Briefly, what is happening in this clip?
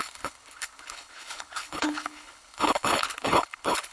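Hand tools working the brake-hose and ABS-sensor bracket bolts on a Toyota Camry's front strut: scattered metal clicks and clinks.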